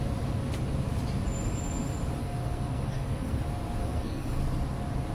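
Steady low rumble of a city bus heard from inside the passenger cabin as it runs between stops, with a faint steady whine above it.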